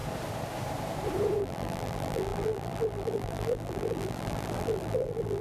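Road and traffic noise with wind rushing past, heard from an open-sided tuk-tuk moving through city traffic. A wavering mid-pitched tone comes and goes in short stretches.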